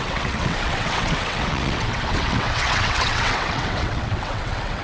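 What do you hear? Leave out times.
Strong wind buffeting the microphone, with choppy waves splashing; the noise swells and eases without a break.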